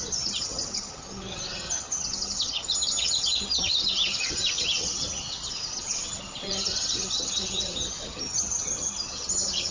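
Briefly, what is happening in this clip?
A dense chorus of many songbirds singing at once, with overlapping high chirps and trills and low, repeated notes underneath.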